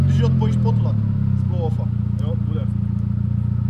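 Volkswagen Golf's engine idling steadily.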